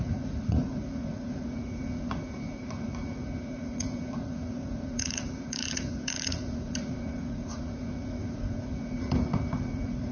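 Outside micrometer's ratchet stop clicking in three short runs of rapid clicks about five and a half to six and a half seconds in, as the spindle is closed onto a piston skirt; the ratchet slipping means the set measuring pressure has been reached. A few faint single clicks of the tool being handled come before and after.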